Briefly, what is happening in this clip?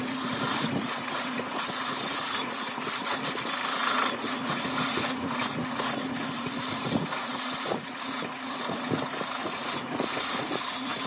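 Wood lathe running with a steady hum while a hand-held gouge cuts a spinning epoxy-resin and bamboo-root blank: a rough scraping hiss peppered with small ticks.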